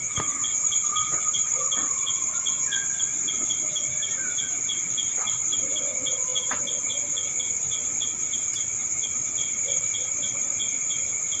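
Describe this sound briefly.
Night chorus of crickets: a steady high trill, with another insect chirping in a fast, even pulse beneath it.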